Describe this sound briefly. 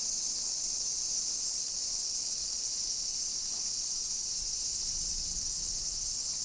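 Chorus of summer cicadas: a loud, steady, high-pitched buzzing hiss that never lets up.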